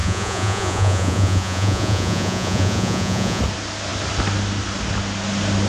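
A small motorboat's engine running steadily at cruising speed: a constant low drone, with wind and water rushing over it as the boat moves.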